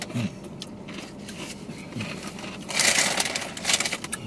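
Foil chip bags of Takis crinkling and rustling as hands dig into them, loudest for about a second some three seconds in, with scattered crackles before.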